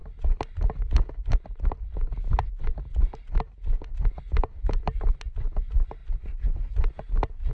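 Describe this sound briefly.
Running footsteps on a dirt forest trail: rapid, uneven thuds and clicks over a heavy low rumble from the jostling camera.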